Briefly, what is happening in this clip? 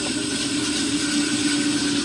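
Electric walk-behind concrete floor grinder running steadily as it grinds a concrete slab with metal diamond tooling: a constant hum with a faint high whine over it.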